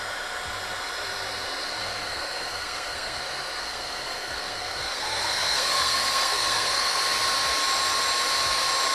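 OPOLAR cordless mini vacuum-blower running in suction mode: a steady high motor whine with a rush of air. About five seconds in the motor steps up to a higher speed, its pitch rising and the sound growing louder, then it winds down near the end.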